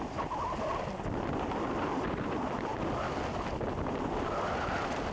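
Wind buffeting the camcorder's microphone: a steady, loud, low rumble with no clear pitch.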